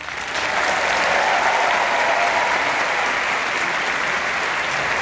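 Concert-hall audience applauding after an orchestra's final chord. The applause swells quickly over about the first second, then holds steady and full.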